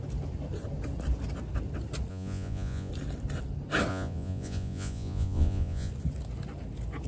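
A dog breathing and sniffing right at the microphone, with many small clicks and rustles as its nose and fur touch the camera, and one louder rub about three and a half seconds in.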